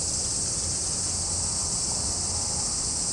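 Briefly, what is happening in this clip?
Steady chorus of insects, a continuous high-pitched shrill buzz with no breaks, and a faint low rumble underneath.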